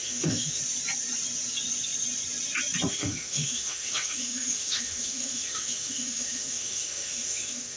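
Kitchen tap running into the sink while hands are washed under it, a steady rush of water with a few soft knocks.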